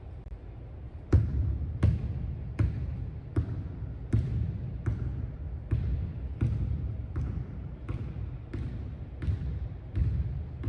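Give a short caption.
A basketball being dribbled on a hardwood gym floor.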